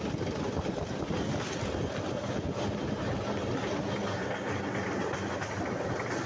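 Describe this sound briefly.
Engine of a home-built motor rail trolley running steadily under way at about 20 km/h, with its wheels rolling over the rails.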